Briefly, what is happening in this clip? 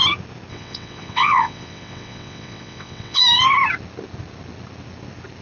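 Three-and-a-half-week-old kittens mewing: three short, high-pitched mews.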